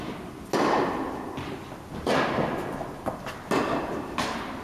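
Tennis rally: a ball struck by rackets, with three sharp hits about one and a half seconds apart and lighter bounces between them. Each hit rings on in the echo of a large indoor tennis hall.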